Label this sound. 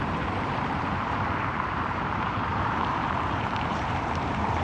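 traffic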